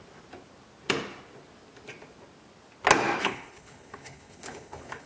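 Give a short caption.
Plastic door-trim clips popping loose as a flat-blade screwdriver pries a trim strip off a car's inside door panel.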